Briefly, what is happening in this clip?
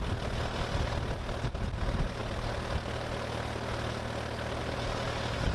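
1940 Allis-Chalmers WC tractor engine running steadily.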